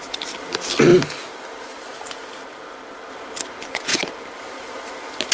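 Trading card being slid into a plastic card sleeve: a few faint, short plastic scrapes and clicks, a cluster a little past the middle and another near the end. A brief voice sound about a second in.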